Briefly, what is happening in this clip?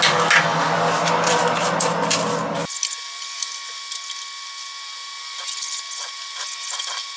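Cut wooden logs being handled on a tiled floor.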